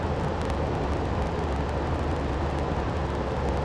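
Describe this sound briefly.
Steady low hum with a hiss over it from running machinery, unchanging throughout.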